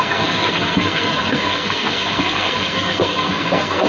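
Tomato-garlic masala cooking in an aluminium pot on a gas stove: a steady low sizzling hiss with faint small pops and scrapes as ground spinach purée is tipped in and worked through.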